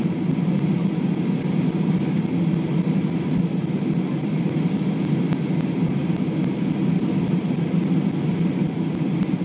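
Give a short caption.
Steady cabin noise of an Airbus A320 climbing after takeoff: engine and airflow drone heard from inside the cabin, an even low rumble.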